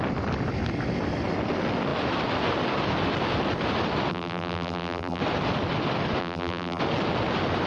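Steady wind rushing over the microphone of a phone filming from a motorcycle moving at road speed.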